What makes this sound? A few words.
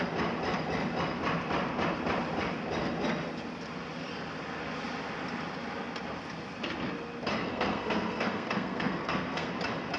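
hydraulic breaker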